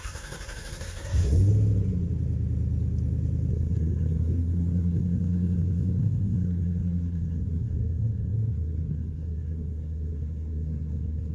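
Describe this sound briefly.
Rustling and scattered clicks.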